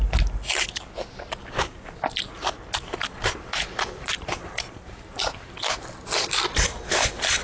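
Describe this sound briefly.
A person chewing mouthfuls of rice and chicken curry right at a clip-on microphone: a run of sharp wet smacking and crunching clicks, coming in dense bursts with quieter gaps between.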